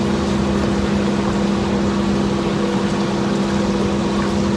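Steady low electric hum of a pump motor running, which the girl takes for the pool's filter pump.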